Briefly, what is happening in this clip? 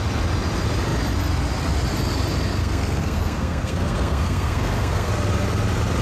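Motorcycle riding through city traffic: steady wind rumble on the microphone over the bike's running engine and passing vehicles.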